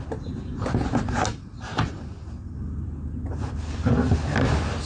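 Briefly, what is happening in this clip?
Irregular knocks, clicks and scuffs of footsteps on concrete and a phone being handled while walking.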